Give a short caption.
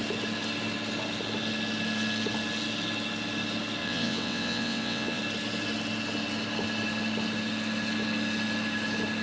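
John Deere 8400 tractor's diesel engine running steadily while pulling a planter across the field.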